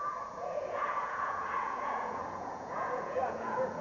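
Group of cheerleaders chanting and shouting a cheer together.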